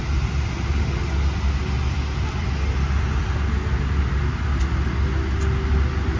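Steady low rumble of cabin noise aboard a Boeing 777-200ER, even and unbroken, with a couple of faint ticks near the end.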